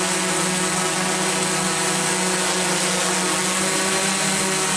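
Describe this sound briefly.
Electric motor and propeller of an FPV model aircraft droning steadily in flight, heard close up from the onboard camera.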